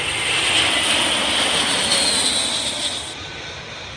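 Jet engines of a JetBlue Airbus airliner passing low overhead on final approach, gear down: a loud rush of jet noise with a high whine that slides down in pitch, dying away from about three seconds in.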